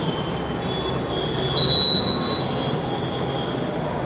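Steady background noise with faint high wavering tones, and a brief louder high-pitched whistling tone about two seconds in.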